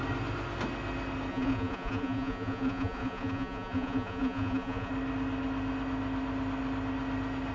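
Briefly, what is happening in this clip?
Forklift engine idling steadily, slowly growing louder.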